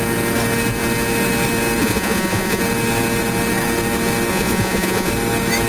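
Fokker 70's rear-mounted Rolls-Royce Tay turbofan running steadily at taxi power, heard from inside the cabin: a constant whine over a low rumble.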